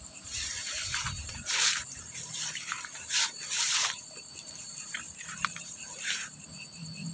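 Footsteps and legs brushing through tall grass and weeds in short swishes about a second apart, over a steady background of chirping insects.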